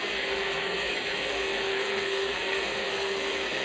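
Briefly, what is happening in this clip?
A blender motor running steadily at one speed, a loud even whir with a steady hum underneath, and two faint low knocks late on.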